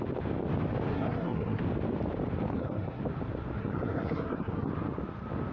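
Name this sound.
wind noise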